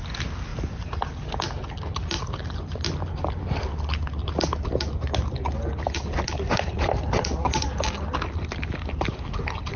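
A dog eating dry kibble from a stainless steel bowl: irregular sharp crunches and clicks, thickest in the middle.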